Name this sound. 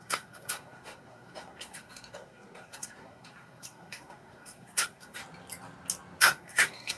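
snack chewing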